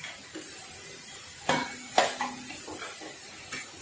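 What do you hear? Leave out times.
Wooden spatula stirring a watery beef and potato curry in a metal pan, with a few sharp knocks of the spatula against the pan.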